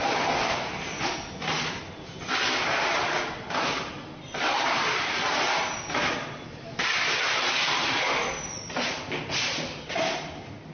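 Putty knife spreading wall putty across a plastered wall: a dozen or so scraping strokes, each about half a second to a second long, with short pauses between them.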